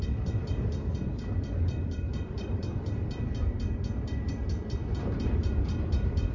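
Double-stack intermodal container cars rolling past, with a steady low rumble of steel wheels on rail. Over it runs a fast, even ringing from the level crossing's mechanical bell.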